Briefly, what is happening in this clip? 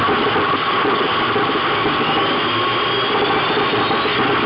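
Autocross car's engine running hard, heard from inside the cabin: a loud, steady noise with little change in level.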